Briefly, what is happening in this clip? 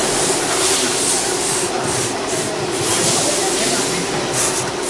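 SINAJET vertical inkjet cutter plotter running, its servo-driven carriage travelling along the rail over the paper. A steady hum runs throughout under a dense, irregular patter of short ticks from the moving head.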